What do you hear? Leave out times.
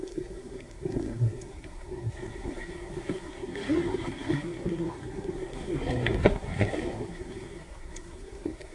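Muffled underwater sound picked up by a submerged camera.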